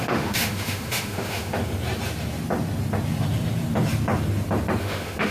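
Chalk writing on a chalkboard: a string of short, faint scratches and taps from the chalk strokes, about two or three a second.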